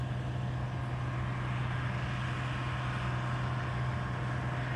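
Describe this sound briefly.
Combine harvester harvesting oilseed rape, its engine running with a steady low hum under the broad noise of the machinery, growing a little quieter as it moves away.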